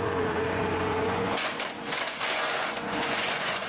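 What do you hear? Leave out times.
CAT hydraulic excavator engine running under load as its bucket tears into a wood-frame building, with wood cracking and splintering and debris crashing down.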